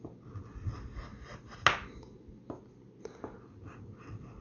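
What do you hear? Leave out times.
A coin scraping the latex coating off a paper scratch-off lottery ticket in short, irregular strokes, with about five sharp clicks scattered through.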